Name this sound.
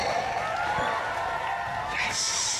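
golf putt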